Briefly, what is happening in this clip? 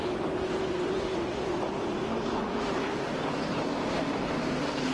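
Twin Yamaha 300 hp outboards on a Scout center-console boat running at speed through rough water, with the rush of spray and waves off the hull.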